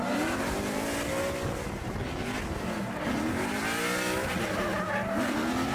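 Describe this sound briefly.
HGK BMW F22 'Eurofighter' drift car's engine revving up and falling back again and again as it slides sideways, with its spinning rear tyres squealing on the tarmac.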